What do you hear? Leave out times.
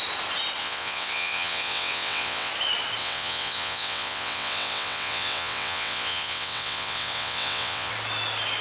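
Many birds calling at once, short repeated high chirps and whistles scattered throughout, over a steady background hiss.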